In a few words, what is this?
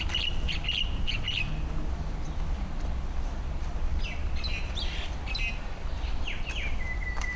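bird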